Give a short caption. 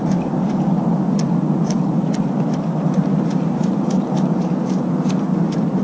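Baitcasting reel being cranked through a topwater retrieve.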